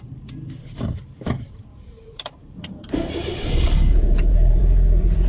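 A few clicks and knocks as the ignition key is handled, then about three seconds in the car's starter cranks briefly and the engine catches and settles into a steady idle.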